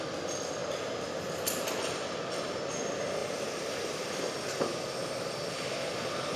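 Steady mechanical whirring noise, with a sharp click about one and a half seconds in and a short knock about four and a half seconds in.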